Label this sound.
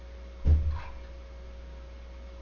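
hum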